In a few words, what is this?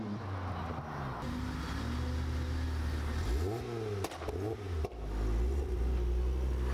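car engine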